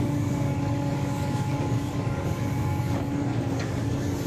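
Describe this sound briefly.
Sumitomo 490 excavator's diesel engine and hydraulics running steadily under load while digging, heard from inside the cab: a constant drone with a steady whine over it.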